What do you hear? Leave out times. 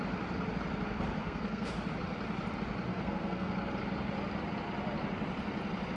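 Diesel engines of fire engines running as the trucks pull out of the station, with three short hisses of air brakes being released.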